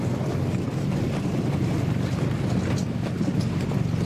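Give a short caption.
Side-by-side utility vehicle driving over lake ice: a steady engine drone mixed with rumbling tyre noise and wind on the microphone.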